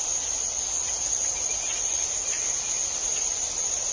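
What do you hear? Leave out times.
A steady, high-pitched chorus of insects.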